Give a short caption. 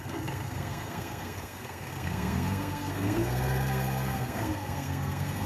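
Wheel loader's diesel engine running, its pitch rising and falling again and again as it is revved while driving and working the bucket.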